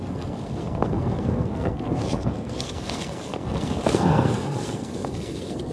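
Strong wind buffeting the microphone, a steady low rumble that swells briefly about four seconds in.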